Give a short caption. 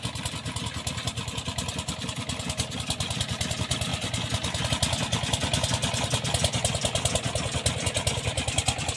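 Petter-type ('Peter') stationary diesel engine running steadily, driving a belt-driven air compressor, with a fast, even chugging beat.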